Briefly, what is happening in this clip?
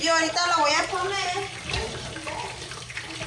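Voices talking in the background over a steady low hum.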